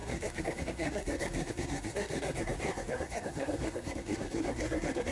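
Coloured pencil scribbling across drawing paper in quick back-and-forth strokes, shading in waves: a faint, steady scratchy rubbing.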